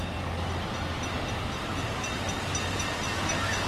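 Steady rush of water pouring and splashing from a water-park play structure, with a low steady hum underneath.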